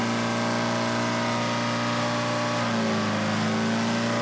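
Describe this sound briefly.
Inboard engine of an outrigger boat, driven through a five-speed gearbox, running under way.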